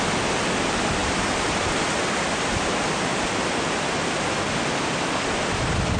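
Steady rushing noise of flowing river water, with a low rumble building up about five and a half seconds in.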